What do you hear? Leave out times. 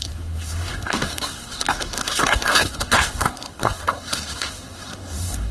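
Sketchbook paper being handled and a page turned over.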